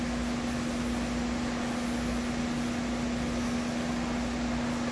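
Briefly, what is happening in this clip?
Cordless pet clippers with a 5-in-1 blade running with a steady hum as they shave off a Persian cat's matted coat.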